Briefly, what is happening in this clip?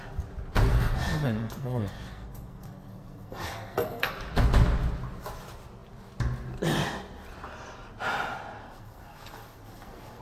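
A few heavy thuds and bangs like doors slamming, about four over the stretch. Between them a voice makes sounds without clear words, one sliding in pitch.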